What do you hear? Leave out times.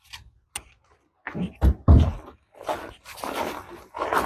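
Garden rake being dragged through wet gravel and dead grass.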